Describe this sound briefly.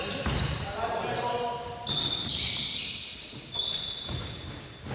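A basketball dribbled and bouncing on a hardwood gym floor, short sharp knocks throughout, mixed with players' voices calling out, echoing in a large hall.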